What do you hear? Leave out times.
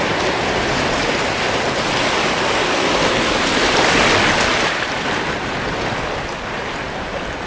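Fast water of a wild-river ride rushing and splashing around a camera held at the surface.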